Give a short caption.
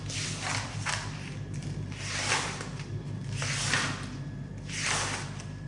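Pages of a book being turned: about seven short papery swishes over a steady low hum.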